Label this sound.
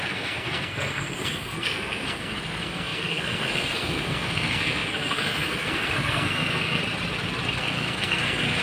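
traffic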